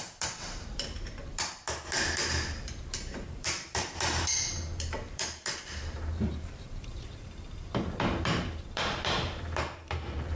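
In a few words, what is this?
hammer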